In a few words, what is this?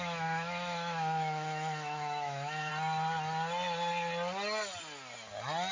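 chainsaw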